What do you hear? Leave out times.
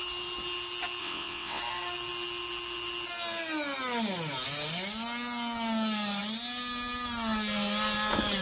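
Corded jigsaw cutting through a plastic inner fender flare, its motor pitch dropping and recovering again and again as the blade bites under load. It stops and spins back up a couple of times.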